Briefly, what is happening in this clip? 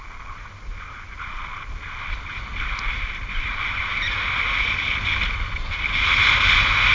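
Snow hissing and scraping under a rider sliding downhill, the noise swelling and easing over and over.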